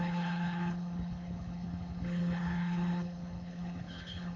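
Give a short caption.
Mini CNC engraving machine's spindle motor running with a steady hum.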